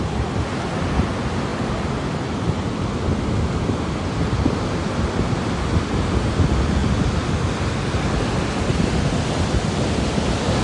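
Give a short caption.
Rough sea surf breaking on a sandy beach: a loud, steady wash of waves.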